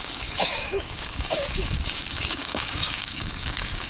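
Wood fire crackling under a frying pan, with scattered sharp pops, the loudest about two-thirds of the way through.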